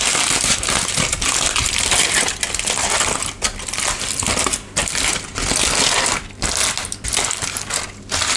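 Aluminium foil crinkling as gloved hands peel open and unfold a foil wrap, in a continuous run of rustles broken by short pauses.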